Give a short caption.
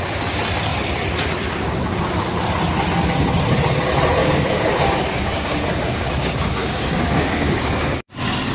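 Busy road traffic passing close by: cars, vans, trucks and motorcycles going past one after another, the engine and tyre noise swelling and fading with each vehicle.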